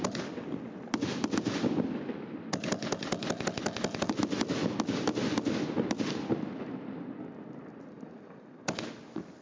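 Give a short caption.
Hallmark 'Tiger King' 100-shot compound firework cake firing: a dense, rapid stream of shots and cracks.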